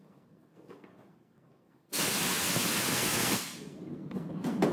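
A large fire extinguisher with a modified nozzle discharges a loud blast of gas. It starts abruptly nearly two seconds in, holds steady for about a second and a half, then trails off, with a few knocks as it fades. The blast is the jet's thrust pushing the rider's wheeled cart.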